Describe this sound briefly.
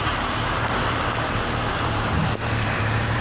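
Heavy rain on a flooded street.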